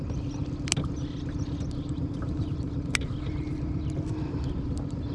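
Boat motor running with a steady low hum, with two sharp clicks of handling, one about half a second in and one a couple of seconds later.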